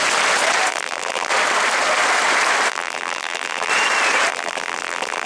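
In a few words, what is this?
applause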